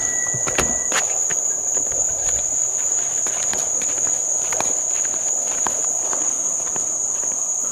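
Night insect chorus, a steady high-pitched trill, with a few scattered clicks and taps over it.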